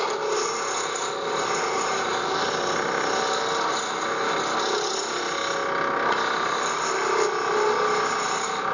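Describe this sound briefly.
Spindle roughing gouge cutting a spinning square wooden spindle blank on a lathe running at about 3,000 rpm: a steady shaving cut with a few brief lulls as the tool eases off. The blank is not yet fully round, so the gouge still bounces on the corners.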